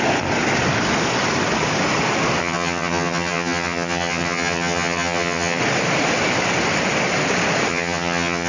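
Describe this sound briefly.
Mountain creek rushing steadily over rocks and a small cascade.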